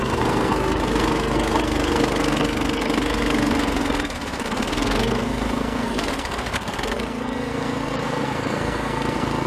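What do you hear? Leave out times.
Toro Snowmaster 724 QXE snowblower's single-cylinder engine running under load as it chews through heavy, melted-and-refrozen snow.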